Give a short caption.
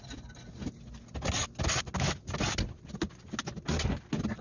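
Irregular metallic clicks and clinks of screws being taken out of a water source heat pump's sheet-metal access panel.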